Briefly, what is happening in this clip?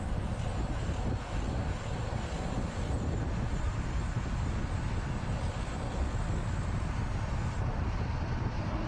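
Flexible-shaft rotary tool with a small sanding bit grinding the edge of a cork decoy body and its wooden bottom board.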